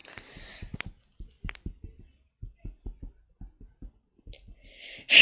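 Handling noise from a hand-held camera being carried about: soft, irregular low thumps and rustling, with one short, loud rush of noise near the end.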